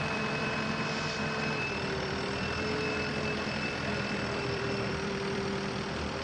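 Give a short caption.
1999 New Holland 575E backhoe's four-cylinder diesel engine running, its pitch sagging and recovering several times while a high thin whine comes and goes.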